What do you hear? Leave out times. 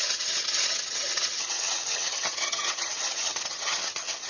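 Electric arc welding on the steel frame of a mini ATV.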